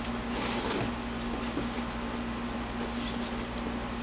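Clear plastic bags around a stack of model-kit parts trees crinkling as they are handled. The loudest rustle is about a second in, with a few brief ones after it, over a steady low hum.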